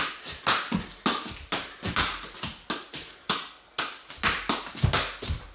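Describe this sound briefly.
Football being juggled with bare feet and knees.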